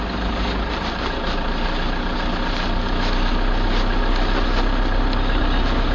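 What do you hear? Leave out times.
Vehicle engine running steadily at low revs, a constant hum with no change in pace.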